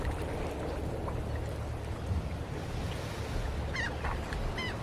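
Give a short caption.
Gulls calling over the steady wash of gentle surf on a sandy shore.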